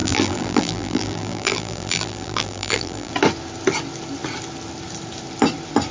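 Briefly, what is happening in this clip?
Sliced red onions sizzling in oil in a nonstick frying pan while a metal spoon stirs them, with frequent sharp clicks and scrapes of the spoon against the pan.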